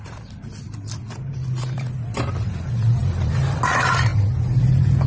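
Slate pencils tipped out of their cardboard box into a stainless steel bowl: a brief clatter of pencils against the metal about four seconds in, after a few light clicks, over a low steady hum.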